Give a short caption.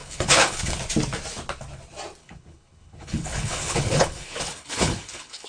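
Cardboard record mailer being handled and an LP sleeve slid out of it.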